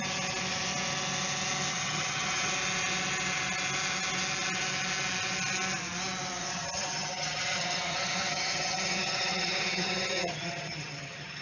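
DJI Phantom 4 Pro quadcopter's propellers and motors hovering close by, a steady buzzing whine. The pitch shifts a little about five and a half seconds in, and near the end the sound gets quieter and the pitch wavers.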